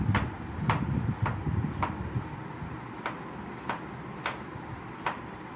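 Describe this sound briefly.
Kitchen knife chopping apple on a wooden cutting board.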